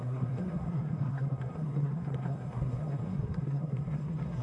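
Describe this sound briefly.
Miniature steam locomotive working hard, heard close up from the footplate: a loud, steady rush of steam and running noise.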